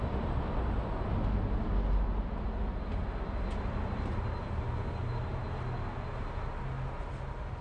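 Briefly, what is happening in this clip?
A vehicle engine idling, a low rumble with a steady hum.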